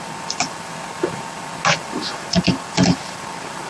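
A few faint clicks of a computer keyboard and mouse, about seven in all, some in quick pairs.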